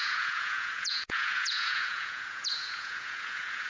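Whiskered bat (Myotis) echolocation calls, brought down into hearing range: short, steep downward chirps, about one a second with uneven spacing, over a steady background hiss. A single brief click sounds just after a second in.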